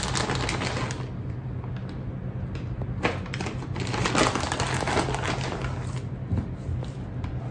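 Plastic bag of shredded cheese crinkling and rustling in the hands in irregular bursts as the last of the cheese is emptied out.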